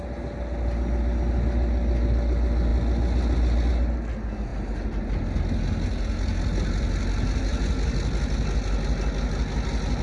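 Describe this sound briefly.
Diesel locomotive engine running with a steady low rumble as the train moves past, passenger cars rolling along the track.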